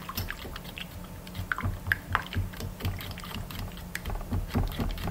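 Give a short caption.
A metal fork stirring and beating a butter and cream cheese mixture in a steel pan, with quick light clicks and scrapes of the fork against the metal.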